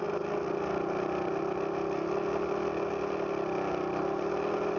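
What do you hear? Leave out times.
DJI Phantom quadcopter's electric motors and propellers humming steadily, heard up close from the aircraft itself.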